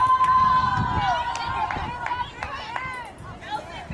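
Women's voices shouting and calling out during a soccer game, with one long held shout over the first two seconds, then shorter calls that die down in the second half. A few sharp knocks are heard among them.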